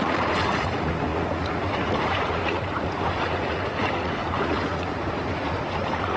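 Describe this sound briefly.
Choppy sea water washing.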